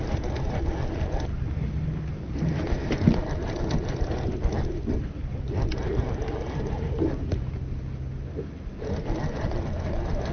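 Conventional level-wind reel being cranked as a jig is worked, its gears whirring in a steady run, over a low steady hum.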